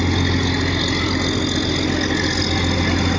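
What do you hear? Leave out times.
Boat engine running steadily at sea, a low even drone that holds its pitch throughout.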